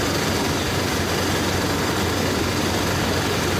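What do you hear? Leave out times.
An air compressor running steadily with a low hum, under the hiss of a spray gun spraying paint.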